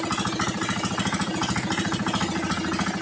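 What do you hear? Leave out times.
Outrigger fishing boat's engine running steadily while the boat moves at sea, an even drone that does not change in speed.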